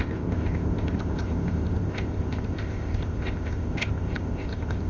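A person biting into and chewing a sub sandwich on a soft bread roll: small irregular wet mouth clicks, with one sharper click about four seconds in, over a steady low rumble.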